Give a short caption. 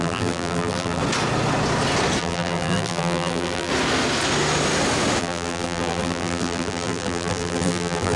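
Passenger coaches rolling past at close range: a steady rumble of steel wheels on rail, with scattered clicks as the wheels cross rail joints.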